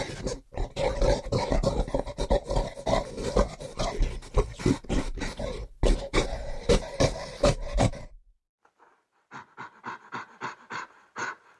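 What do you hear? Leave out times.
Gorilla vocalizations.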